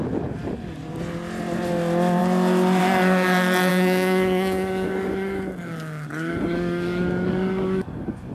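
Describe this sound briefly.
Rally cars on a gravel stage passing one after another, each engine revving hard with its pitch rising and dropping at gear changes.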